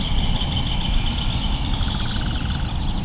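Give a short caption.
Natural wetland ambience: a steady high-pitched insect trill, scattered bird chirps and a low wind rumble.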